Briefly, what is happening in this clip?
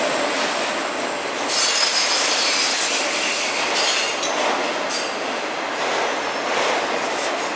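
Freight train of autorack cars rolling steadily past, with the clatter and rumble of wheels on the rails.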